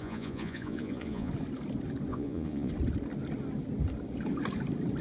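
Wind rushing over the microphone and small waves lapping close by, with faint scattered splashes.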